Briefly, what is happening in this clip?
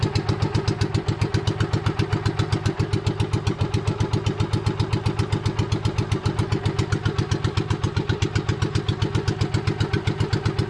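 Small engine of a motorized outrigger boat (bangka) running steadily with a rapid, even putter.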